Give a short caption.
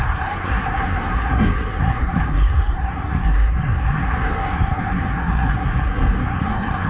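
Wind rushing over a handlebar-mounted action camera's microphone on a road bike riding at speed, with the Roval Rapide CLX64 wheels' tyres rolling on asphalt and a steady hum.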